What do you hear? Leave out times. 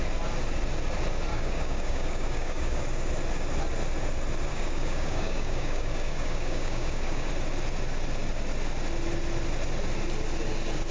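Washington Metro train heard from inside the railcar: a steady low running rumble with a faint electric motor whine that comes and goes.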